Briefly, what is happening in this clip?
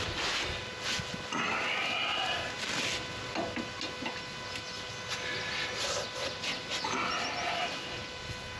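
A man grunting and straining as he works an adjustable wrench on the fill plug of a Kubota tractor's front axle.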